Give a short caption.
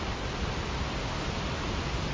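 A large waterfall's steady rush of falling water, close by and full at the low end.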